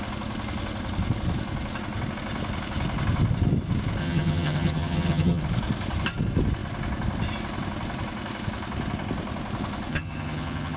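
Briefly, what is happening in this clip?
Engine of a raft-mounted geotechnical drilling rig running steadily.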